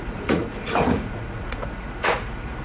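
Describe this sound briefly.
A trading-card box being opened and its cards handled: about six short, sharp snaps and swishes at irregular intervals.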